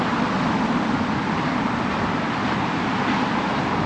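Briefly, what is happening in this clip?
Steady road-traffic noise from passing cars, a continuous rush that swells and eases several times.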